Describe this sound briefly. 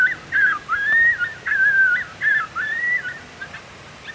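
Coyotes howling and yipping.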